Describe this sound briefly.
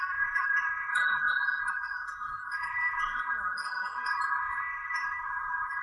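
Tiered brass wind bell, a hanging string of small brass bells, ringing in the breeze: several clear tones sustaining and overlapping as the bells are struck again and again.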